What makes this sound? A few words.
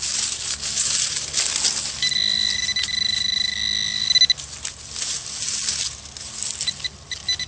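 pinpointer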